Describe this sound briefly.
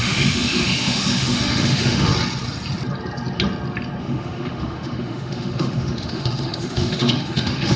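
Hot oil sizzling and crackling steadily around an eggplant omelette shallow-frying in a pan.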